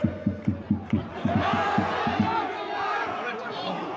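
Football crowd chanting on the terraces, with a fast rhythmic beat of about five strokes a second that stops about two and a half seconds in, leaving mixed crowd shouting.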